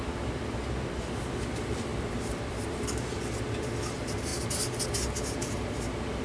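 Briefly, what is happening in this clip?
Grants 1500-watt fan-forced heater running, its fan motor humming steadily with air rushing through the grille.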